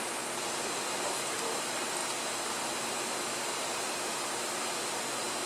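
Steady, even hiss with no breaks or changes in level.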